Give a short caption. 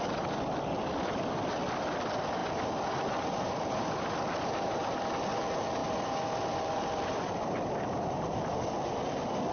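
Engine and propeller of an ultralight flying boat running at speed as the inflatable hull skims across the water, under heavy wind buffeting the microphone and water rushing past the hull.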